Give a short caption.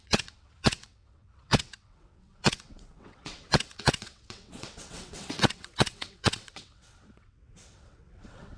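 Airsoft gunfire.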